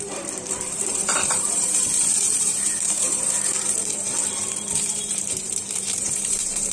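Cashews and raisins frying in hot refined oil in a non-stick kadai: a steady, fine sizzle.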